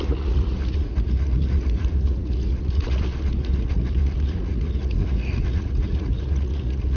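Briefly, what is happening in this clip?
Wind rumbling steadily on an action camera's microphone outdoors.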